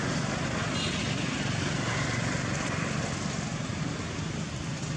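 Steady outdoor background noise: a constant low rumble with an even hiss over it, with no distinct events.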